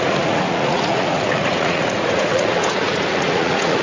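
River water rushing over rapids: a steady, even hiss.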